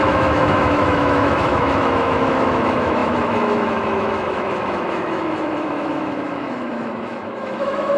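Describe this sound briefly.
Sur-Ron X electric dirt bike's motor and drivetrain whining under way on pavement, over wind and tyre noise.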